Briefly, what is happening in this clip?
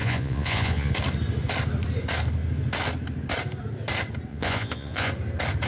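Irregular clicks and knocks of a phone being handled, fingers rubbing and tapping near its microphone, over a steady low hum inside a car.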